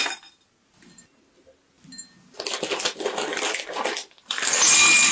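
Roasted peanuts poured from a bag rattle into a ceramic bowl for about half a second. A couple of seconds later a plastic snack packet crinkles and tears as it is opened, loudest about two-thirds of the way through.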